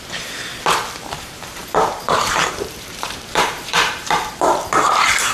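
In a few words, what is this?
spoon in bowl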